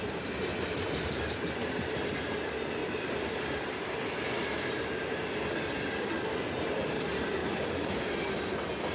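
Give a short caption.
Freight train of covered hopper cars rolling past close by: a steady rumble of steel wheels on rail with clickety-clack from the wheels passing over rail joints.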